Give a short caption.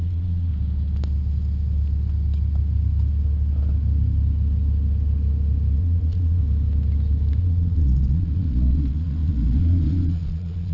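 Jeep Wrangler Unlimited's engine rumbling low and steady as it crawls along a dirt trail, heard through a camera mounted on the body.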